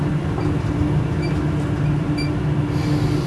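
Ride noise inside a Schindler 7000 high-rise elevator car travelling upward: a steady low rumble with a steady hum over it.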